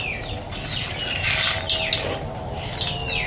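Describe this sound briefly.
Short falling bird chirps, repeating sparsely.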